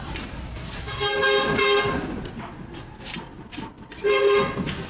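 A vehicle horn sounding twice, a held blast of about a second followed about three seconds later by a shorter one, with a few light knocks in between.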